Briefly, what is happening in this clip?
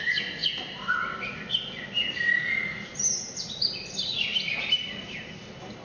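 Human vocal mimicry of birdsong: rapid high chirps, trills and sliding whistled calls in two long runs.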